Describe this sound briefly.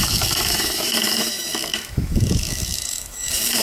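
The MY1020 24 V brushed DC motor of a DIY self-balancing unicycle.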